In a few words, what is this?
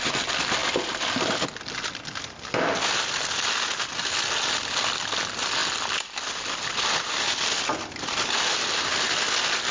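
plastic bag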